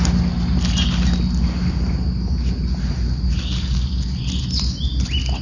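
Woodland ambience with a steady high insect drone, soft rustling and crackling of dry leaf litter as mushrooms are picked by hand, and a few short high chirps near the end.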